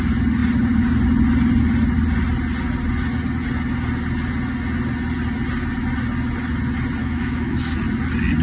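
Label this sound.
machinery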